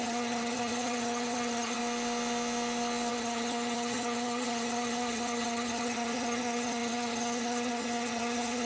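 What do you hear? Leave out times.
Lathe running at about 3,700 RPM with a steady, unchanging whine, while a finishing tool cuts a cast resin pen blank on the spinning mandrel.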